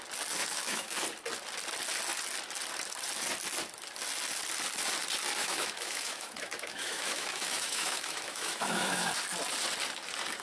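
Plastic wrapping and bubble wrap being pulled and crumpled by hand: a continuous crinkling and crackling with a few brief pauses.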